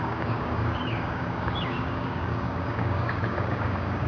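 A few short, high bird chirps, about one, two and three seconds in, over a faint steady low hum.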